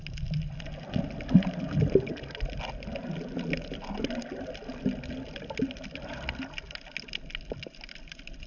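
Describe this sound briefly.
Sea water moving around a waterproof camera held just under the surface.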